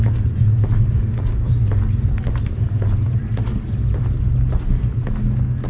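Footsteps on wooden boardwalk planks, sharp strikes about twice a second, over a steady low hum.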